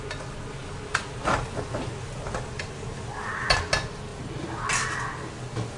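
A spatula stirring and scraping through a braise of pork belly, potato and tofu skin in a pot, with scattered sharp clicks and knocks against the pot, two close together a little before four seconds in.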